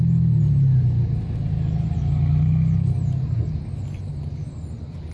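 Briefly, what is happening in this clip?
A motor vehicle engine running.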